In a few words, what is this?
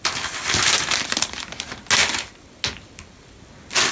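plastic bag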